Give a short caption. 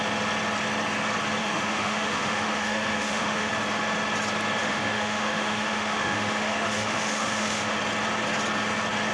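John Deere 8100 tractor and John Deere 946 MoCo discbine running together while mowing hay: a loud, steady, unchanging drone with a constant hum.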